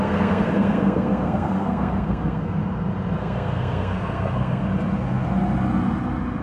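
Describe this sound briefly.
A motor vehicle driving past.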